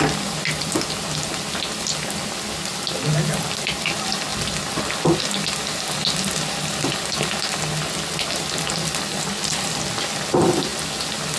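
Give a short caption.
Fenugreek-leaf pakoras deep-frying in hot oil in a kadhai: a steady sizzle with scattered small crackles and a few louder pops.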